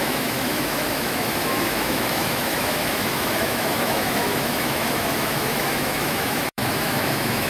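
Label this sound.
rain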